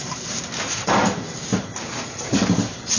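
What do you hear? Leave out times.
Styrofoam packing end caps being pulled off a plastic-wrapped electric oven and set down: about five sharp knocks, over a rustle of plastic wrap.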